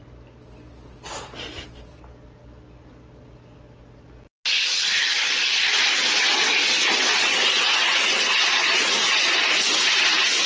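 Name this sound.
blow dryer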